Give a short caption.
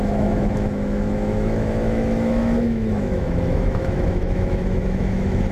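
Car engine and road and wind noise heard from inside the cabin of a car lapping a race track, hard on the throttle at high revs.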